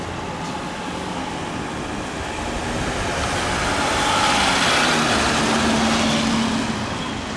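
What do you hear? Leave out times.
Mercedes-Benz Sprinter ambulance driving past.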